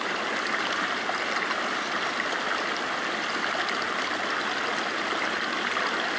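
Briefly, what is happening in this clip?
Shallow river running over and between rocks: a steady rushing and burbling of moving water.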